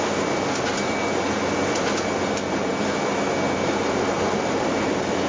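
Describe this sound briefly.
Packaging machine running with a steady mechanical hum and rush.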